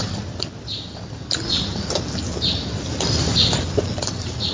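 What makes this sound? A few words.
chewing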